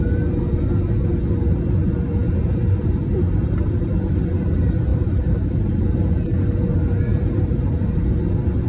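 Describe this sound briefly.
Airliner cabin noise on final approach: a loud, steady rumble of the jet engines and rushing air, with faint steady whining tones above it.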